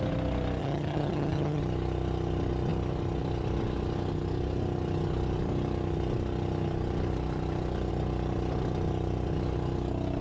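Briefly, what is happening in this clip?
Motorized outrigger boat's engine running steadily at cruising speed, with water rushing along the hull.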